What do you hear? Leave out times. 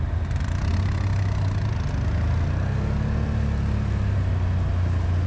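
Can-Am Outlander 1000 ATV's V-twin engine running at low, fairly steady speed while crawling through tall grass, its pitch lifting slightly a few times.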